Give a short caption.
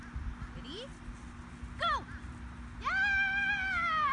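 A small dog whining and squealing in short, repeated high-pitched cries that rise and fall in pitch, coming in clusters with short pauses: the excited whining of a dog held waiting to run. A steady low hum runs underneath.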